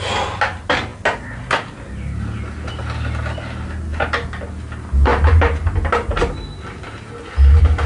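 Metal tools and engine parts clinking and knocking irregularly as they are handled during engine repair work, with two louder low bumps, one about four and a half seconds in and one near the end.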